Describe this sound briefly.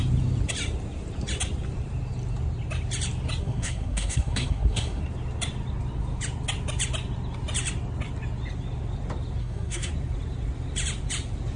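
A duck dabbling at the water's edge.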